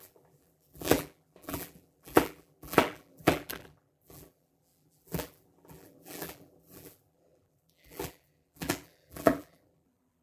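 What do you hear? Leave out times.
Kitchen knife chopping red onion on a plastic cutting board.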